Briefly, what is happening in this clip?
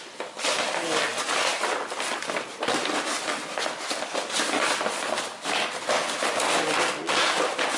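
Small fragments of broken windshield glass crunching and clinking as they are gathered up and dropped into a container. It is a dense run of small crackles and clicks.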